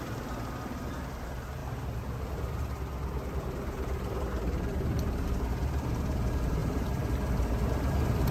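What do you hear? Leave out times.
A race car passes at speed.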